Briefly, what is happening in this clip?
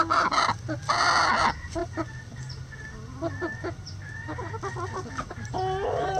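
Chickens in a mixed flock of hens and roosters clucking and squawking in short, separate calls.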